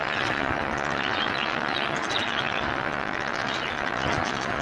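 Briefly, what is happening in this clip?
A large flock of budgerigars chattering and chirping together, many voices overlapping in a continuous twitter.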